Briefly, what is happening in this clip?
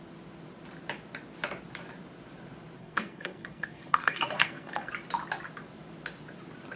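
A paintbrush being rinsed in a jar of water.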